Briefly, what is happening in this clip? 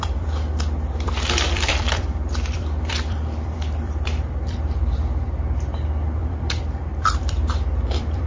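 Hand-eating sounds close to the microphone: rice and curry being mixed by hand on a plate.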